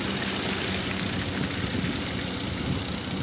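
Kobelco hydraulic excavator's diesel engine running steadily with a low hum as the machine works, lowering its bucket into the water to dig out mud.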